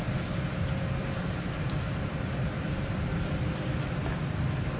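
Steady low droning room tone of a large airport terminal hall, the hum of its ventilation and building machinery.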